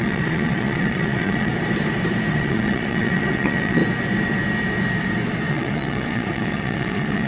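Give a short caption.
Pampered Chef Deluxe Air Fryer running with a steady fan whir and a faint high whine, while its control panel beeps.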